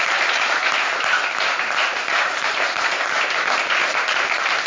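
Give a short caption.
A small group of people applauding, a steady mass of hand claps.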